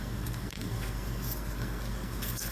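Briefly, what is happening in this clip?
Trading cards handled and flipped through by hand.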